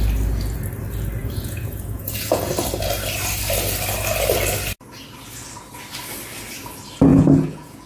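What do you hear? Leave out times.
Tap water running into a metal cooking pot and spilling out onto a tiled floor as the pot is rinsed, heard in two stretches cut one after the other.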